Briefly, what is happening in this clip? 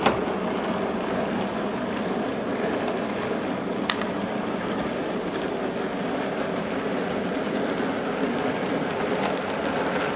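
O scale (7mm) model freight train running on two-rail track: a steady rolling rumble of wheels and locomotive motor, with a few sharp clicks along the way.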